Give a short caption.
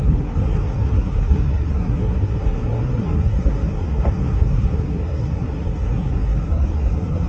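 Steady low rumble of traffic on a slushy road, heard from inside a car moving slowly behind a convoy of salt trucks.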